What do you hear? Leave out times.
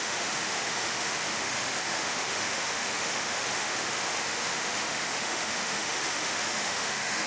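Heavy rain falling steadily and hard on trees and waterlogged ground.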